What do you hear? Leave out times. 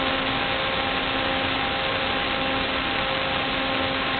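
Steady electrical hiss and hum with a few fixed tones.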